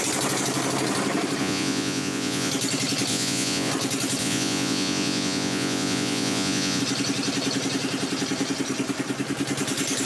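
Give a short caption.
Small walk-behind double-drum road roller's engine running at a steady idle.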